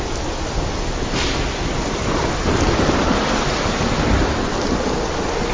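Steady heavy rain with a low rolling rumble of thunder, the rumble heaviest through the middle.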